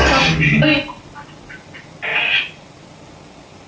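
Short bursts of garbled, voice-like sound from a Necrophonic spirit-box app: a loud burst of about a second near the start and a shorter one about two seconds in.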